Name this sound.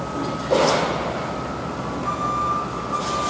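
construction machinery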